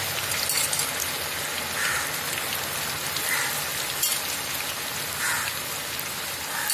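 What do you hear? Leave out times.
Raw banana pieces deep-frying in hot coconut oil in an iron kadai: a steady, dense sizzle and crackle of bubbling oil.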